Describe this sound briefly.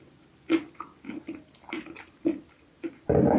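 Dry chunks of edible chalk bitten off and chewed close up: a run of crisp crunches with softer chewing between.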